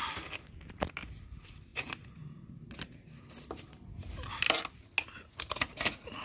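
Irregular clicks and scraping of a flat screwdriver prying up a plastic wiring-harness connector on a car's transmission to release it.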